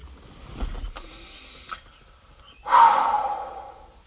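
A man lets out one long breathy sigh about three seconds in, fading over about a second, after a quiet stretch with a few faint clicks.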